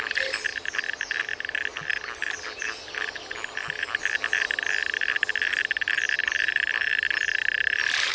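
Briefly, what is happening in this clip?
A steady animal chorus of rapidly pulsed, trilling calls, with scattered higher chirps.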